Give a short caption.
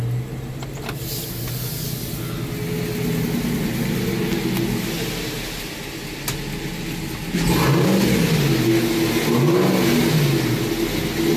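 A 2017 GMC Sierra's 6.2-litre V8 through a Corsa exhaust, heard from inside the cab.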